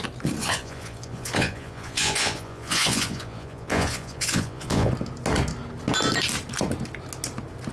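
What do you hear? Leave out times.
Steel base plate of a microwave oven transformer being pried off its laminated core with a pry bar, its welds already cracked.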